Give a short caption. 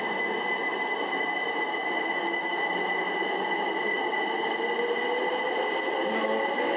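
Electric train running with a loud, steady rumble and several fixed high tones.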